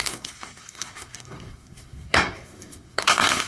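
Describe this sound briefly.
Dyed gym chalk blocks being crushed and crumbled, giving irregular sharp crunches and crackles, with a few duller, deeper crunches now and then.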